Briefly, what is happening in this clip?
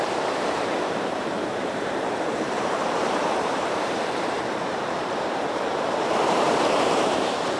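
Small ocean waves breaking and washing up a sandy beach.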